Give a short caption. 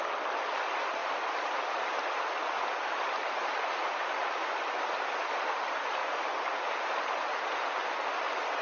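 Steady rush of a shallow, rocky river flowing over its stones.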